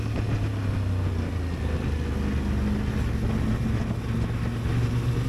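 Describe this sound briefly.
Yamaha motorcycle engine heard from the rider's seat while riding a twisty road, its pitch rising and falling again and again as it accelerates out of and slows into bends, with steady wind noise over it.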